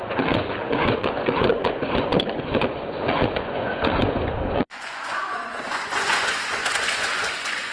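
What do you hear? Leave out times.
Airsoft game clatter: irregular rapid clicks and knocks of airsoft fire, BB hits and movement.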